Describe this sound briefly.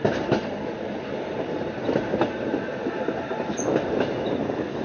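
Train running along the track.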